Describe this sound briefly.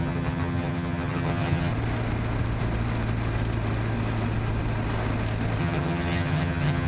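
Car engine pulling at a fairly steady pitch with heavy wind and road noise, heard through a camera mounted on the front grille during an autocross run.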